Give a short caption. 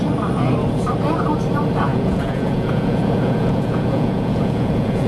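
Steady running noise of a moving vehicle heard from inside it: engine and road rumble, holding an even level throughout.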